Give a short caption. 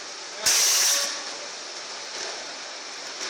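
Vertical continuous band sealer running with a steady hiss.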